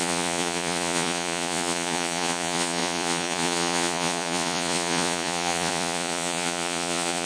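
River water rushing over rocky rapids and small falls: a steady, even rush of white water.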